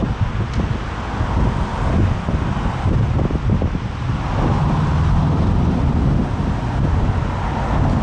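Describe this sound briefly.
Street ambience of road traffic passing, with wind buffeting the microphone in a steady low rumble.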